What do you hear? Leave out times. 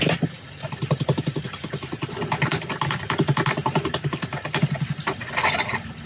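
Handling noises while a sand-casting mould is prepared: sharp clicks and taps of hands and tools on a stone worktop and a small metal flask.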